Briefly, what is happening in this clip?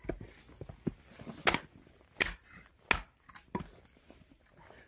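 A wooden baton knocking a large knife down through frozen hazel sticks to split them.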